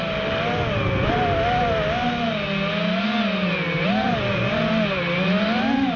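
FPV racing quadcopter's electric motors and propellers whining, the pitch rising and falling constantly with the throttle. A low rushing noise comes in about half a second in and fades by halfway.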